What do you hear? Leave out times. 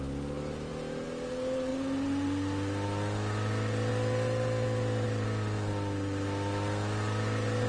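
Car engine sound resynthesized by the AudioMotors plug-in in drive mode from a car recording.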